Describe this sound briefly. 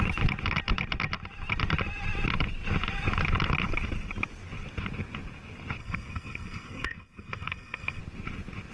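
Revvi 16 Plus electric balance bike riding over bumpy grass: a steady electric-motor whine under constant rattling and wind on the handlebar-mounted microphone.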